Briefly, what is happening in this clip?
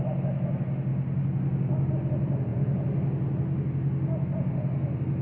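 Boat engine running steadily, a continuous low hum with no change in speed.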